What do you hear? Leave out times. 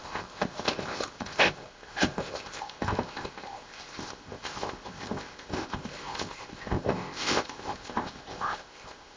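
Items being packed by hand into a cardboard box.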